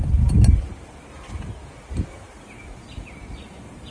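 Brief handling noise and a couple of light clicks in the first second as a small flared copper tube end is picked off a metal flare gauge. After that, only faint background with a few soft bird chirps.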